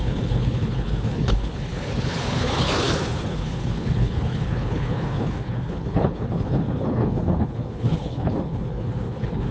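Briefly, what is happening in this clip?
Steady wind noise rumbling on the microphone of a camera riding on a road bike at around 25 km/h.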